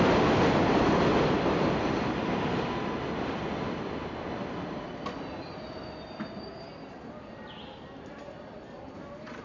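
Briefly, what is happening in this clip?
A New York City subway 7 train passing on the elevated steel viaduct overhead.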